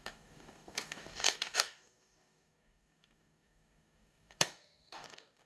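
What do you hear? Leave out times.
Toy dart blaster (Mega Bloks Skylanders Giants Trigger Happy) firing whistler darts over and over.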